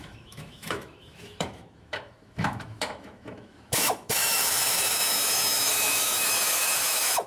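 Pneumatic air impact wrench working on a half-inch bolt of a radiator cross brace: a short burst about three and a half seconds in, then a steady run of about three seconds that cuts off suddenly. Before it come several sharp metal knocks and clinks as the tool is fitted.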